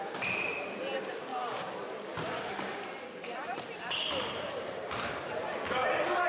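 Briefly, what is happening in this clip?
Basketball game in a school gymnasium: the ball bouncing on the hardwood court amid players' and spectators' voices, all echoing in the hall.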